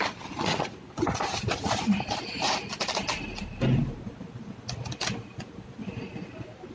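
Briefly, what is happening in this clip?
Paper rustling and handling noise as a large project book is swung round, its pages shift, and it is lifted up.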